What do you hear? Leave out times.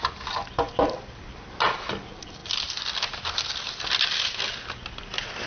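Foil Mylar pouch and parchment paper crinkling as pieces of freeze-dried pulled pork are slid into the pouch by hand and the parchment liner is lifted off the tray.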